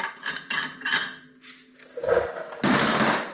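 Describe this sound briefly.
Ski-Doo drive clutch being wiggled off the crankshaft by hand.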